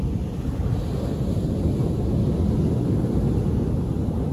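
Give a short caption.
Ocean surf: medium waves breaking and washing up on a sandy shore and against large rocks, a continuous rushing noise. Wind buffets the microphone.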